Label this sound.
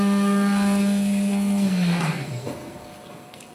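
CNC mill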